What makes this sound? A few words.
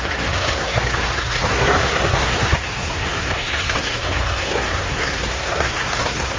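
fountain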